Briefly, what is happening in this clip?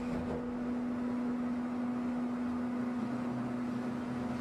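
Steady machine noise of a water-mist dust-suppression cannon's fan blowing alongside a demolition excavator running.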